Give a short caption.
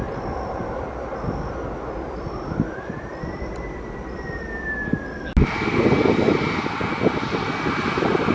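Jet airliner engines throughout.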